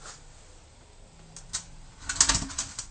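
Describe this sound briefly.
A few scattered clicks and light knocks at irregular intervals.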